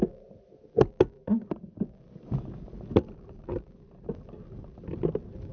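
Irregular knocks and thumps, about a dozen, with rustling and rumble between them, from a camera jolting as it moves over rough, overgrown ground.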